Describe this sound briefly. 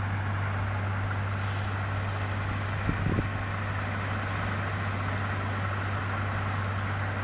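Steady low drone of a ship's engine under way.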